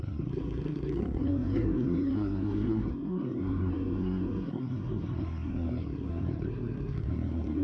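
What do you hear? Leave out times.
Dirt bike engine heard from on board while it is ridden, its pitch repeatedly climbing under throttle and dropping back, with sudden steps in pitch.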